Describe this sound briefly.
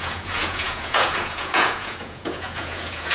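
A fiberglass fender flare being pulled out of a long cardboard shipping box: fiberglass and cardboard scraping and rustling in several separate strokes.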